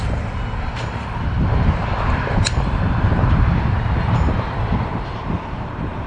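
Low, gusting wind rumble on the microphone, rising and falling in level, with a few light clicks.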